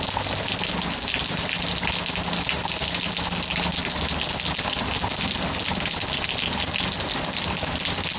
koeln, eaves gutter - Köln, eaves gutter
Heavy rain, damaged eaves gutter.
recorded july 3rd, 2008.
project: "hasenbrot - a private sound diary"